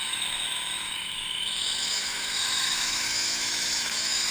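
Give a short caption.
Gas-powered string trimmer running under load.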